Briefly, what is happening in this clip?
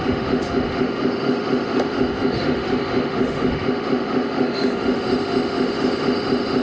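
Kabolite K970 RC hydraulic excavator running: a steady whine from its hydraulic pump with a fast, even pulsing.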